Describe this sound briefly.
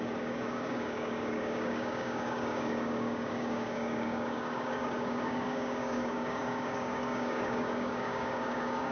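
Speedboat engine running steadily at speed over the rush of its churning wake.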